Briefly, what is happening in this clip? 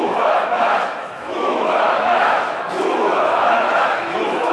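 Football stadium crowd chanting in swelling waves, heard through a television's speakers.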